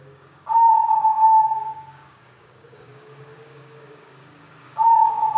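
White zebra dove (perkutut) cooing: two loud calls about four seconds apart, each starting suddenly and holding a long note that sinks slightly in pitch as it fades.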